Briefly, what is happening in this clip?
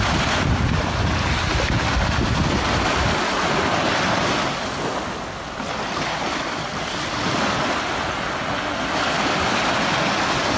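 Ocean waves washing in.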